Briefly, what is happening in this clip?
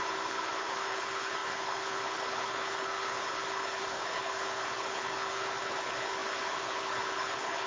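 Lathe and tool post grinder running together, the small grinding stone spinning inside the jaws of a three-jaw scroll chuck to true them, with a steady mechanical hum and several steady high tones. The machinist thinks the sound may mean the stone was taking a light cut, though it shows no colour.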